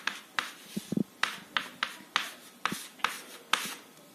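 Chalk writing on a board: a quick series of short taps and scratches, a few each second, as figures are chalked.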